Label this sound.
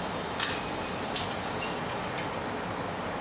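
plastic wrapping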